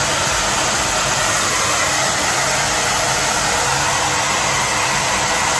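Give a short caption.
Handheld hair dryer blowing steadily, an even rushing noise that holds without a break.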